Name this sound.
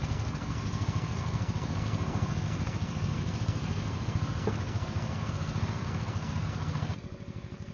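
engine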